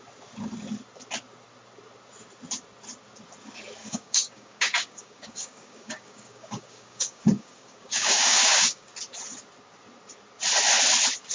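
Shrink-wrap being torn off a cardboard box and the box opened by hand: crinkling plastic with scattered sharp crackles and cardboard clicks. Two longer, louder rustling bursts follow, one about eight seconds in and another near the end, as packing paper and wrap are pulled out.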